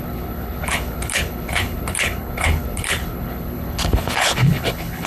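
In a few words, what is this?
ceiling fan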